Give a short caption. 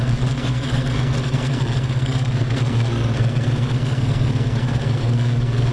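Multirotor drone's motors and propellers humming steadily with a buzz.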